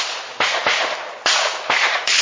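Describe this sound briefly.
Pistol shots fired in quick strings, many cracks close together, each with a short echo off the range.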